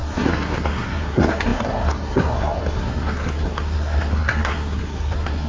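Paper rustling and crinkling as an origami model is handled and creased, with small irregular ticks and a couple of sharper crackles, over a steady low electrical hum.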